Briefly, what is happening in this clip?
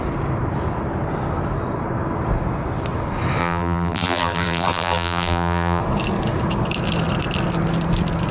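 A boat motor hums steadily.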